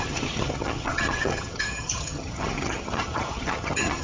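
Metal fork scraping and clinking against a plate while picking up salad: a few short, sharp clinks spread through, with faint chewing between them.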